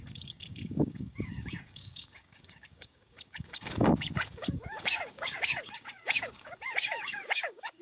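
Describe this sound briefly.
Quail and cottontail rabbits feeding on seed on gravel.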